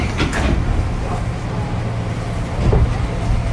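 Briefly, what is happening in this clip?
Inside a JR East 205 series 5000-subseries electric train car standing at a station: a steady low hum with scattered knocks and clunks.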